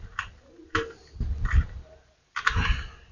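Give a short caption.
Plastic 2x2 Rubik's cube being scrambled by hand: its layers turning with irregular clicks and clacks.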